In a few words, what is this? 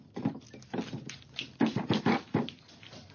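cordless drill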